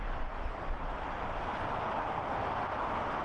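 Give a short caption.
Jet airliner engines running at an airport: a steady rushing roar that swells and eases a few times.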